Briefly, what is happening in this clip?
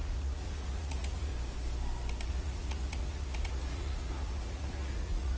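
Scattered clicks of a computer keyboard and mouse: a few short groups of keystrokes.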